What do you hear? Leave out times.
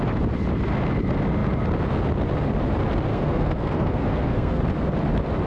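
Kawasaki Vulcan 900 Custom's V-twin engine running steadily while the motorcycle cruises, mixed with wind rushing over the microphone.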